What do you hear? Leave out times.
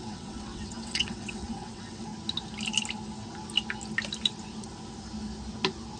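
Water dripping and soft squishing as water-soaked lentil fritters (bora) are squeezed out by hand: faint, scattered drips over a steady low hum.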